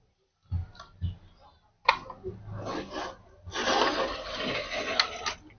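Metal hand tools working on a generator engine's mounting bolts: scattered clicks and knocks, with a longer scraping stretch of about two seconds past the middle.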